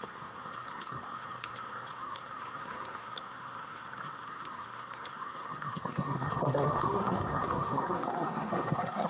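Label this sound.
scuba bubbles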